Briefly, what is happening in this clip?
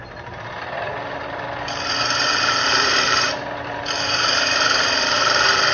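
A bowl gouge cutting the rim of a wooden bowl spinning on a lathe.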